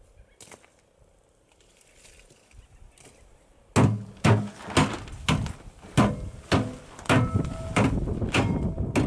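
Blade of a folding camp shovel chopping into dry dead wood: a run of sharp thunks, about two blows a second, starting about three and a half seconds in, some with a short metallic ring.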